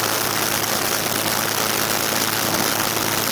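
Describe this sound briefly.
Airboat's engine and air propeller running steadily while under way, a loud even drone with a constant low hum.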